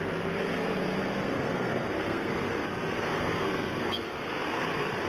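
Steady noise of busy city street traffic: cars, taxis, buses and motorbikes blended into one continuous din, with a short dip just before four seconds in.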